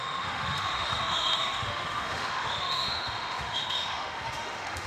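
Busy gymnasium during a volleyball match: a hubbub of crowd voices over balls bouncing and thudding on the court floor. The crowd noise swells about half a second in.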